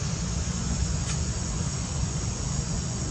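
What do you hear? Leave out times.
A steady, shrill chorus of insects, several high tones layered together, swelling and easing off a few times.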